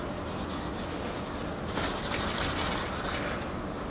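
Red drawing crayon scratching across a paper pad on an easel in quick sketching strokes, with a dense run of rapid hatching strokes about halfway through.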